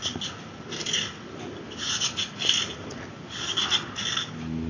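Metal vegetable peeler scraping peel off a raw carrot in a series of short, faint strokes.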